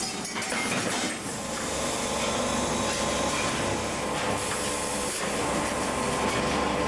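Factory sheet-metal handling machinery running, giving a steady mechanical noise with hissing air. A short, louder burst of hiss comes about four and a half seconds in.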